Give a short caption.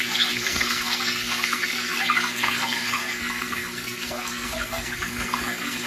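Aquarium filter water trickling and splashing steadily into a freshwater tank, over a steady low hum from the filter and pump motors.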